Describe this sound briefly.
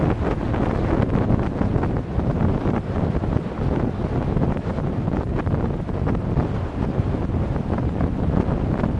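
Wind buffeting the microphone: a steady, deep rumble.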